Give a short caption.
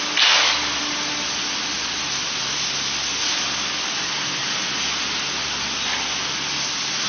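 Press brake running with a steady hiss and a low hum that comes and goes while it bends a steel conical pole.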